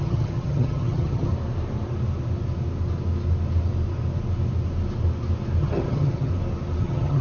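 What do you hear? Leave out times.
1971 traction elevator, modernised by Amsler, travelling upward, heard from inside the cab.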